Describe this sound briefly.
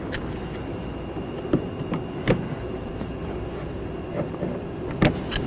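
Plastic windshield-cowl retaining clips being pried loose with a metal pick: scattered, irregular sharp clicks and snaps with small clinks of the tool between them.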